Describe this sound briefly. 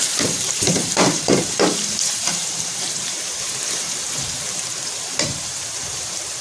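Spice masala of onion, tomato and ground spices sizzling in hot oil in a metal karahi as it is fried down (bhuna), with a steady hiss.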